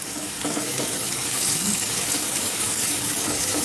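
Diced potatoes and sliced onions sizzling in hot oil in a non-stick kadai as they are stirred with a silicone spatula: a steady crackling sizzle that swells over the first second and a half, then holds.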